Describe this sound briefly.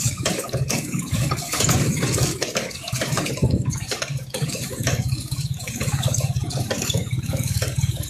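Motorcycle engine running while riding over a rocky dirt road, with frequent rattles and knocks from the bike jolting over stones.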